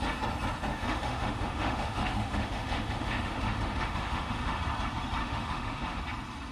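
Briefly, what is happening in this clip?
Recording of a steam locomotive chuffing, played through a Toyota Prius's factory-standard speakers from an entry-level Kenwood car navigation unit, heard inside the car's cabin.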